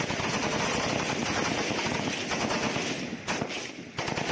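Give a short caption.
Several 5.56 mm INSAS-pattern assault rifles firing full-auto at once, their bursts overlapping into a continuous stream of shots.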